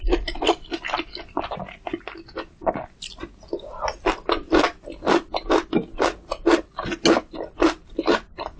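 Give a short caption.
Close-miked eating of spicy meat gukbap with kimchi.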